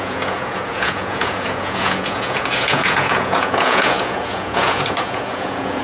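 Newspaper pages rustling and crinkling as a page is turned: a string of short rustles starting about half a second in, loudest around the middle, then stopping, over a faint steady hum.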